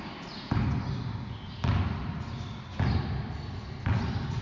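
Basketball bouncing on a concrete floor, four slow, evenly spaced bounces about a second apart, each one echoing in the big hard-walled space.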